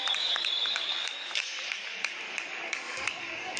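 Scattered handclaps from a few spectators in a gym, irregular and several a second, with a steady high tone that stops about one and a half seconds in.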